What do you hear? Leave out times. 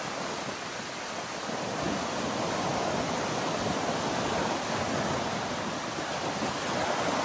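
Steady rushing roar of a swollen, flooded river.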